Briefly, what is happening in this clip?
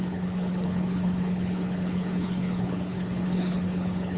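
Steady low mechanical hum with one constant droning tone and a noisy wash over it, unchanging in level.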